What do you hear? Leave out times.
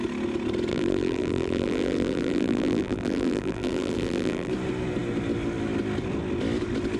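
KTM 300 XC single-cylinder two-stroke dirt bike engine running under varying throttle, its pitch rising and falling in quick clusters several times.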